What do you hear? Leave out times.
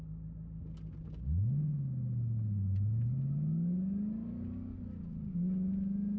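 C4 Corvette V8 with its mufflers deleted (straight-piped), heard from inside the open-topped cabin. It cruises steadily.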